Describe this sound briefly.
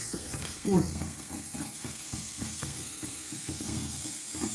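Sparkler fountain candle on a birthday cake catching suddenly and burning with a steady hiss and fast crackle of sparks.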